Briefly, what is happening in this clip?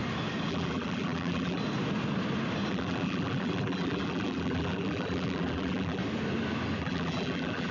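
Florida East Coast Railway freight train's double-stack intermodal well cars rolling past close by: a steady, loud rumble of steel wheels on rail with clickety-clack from the rail joints.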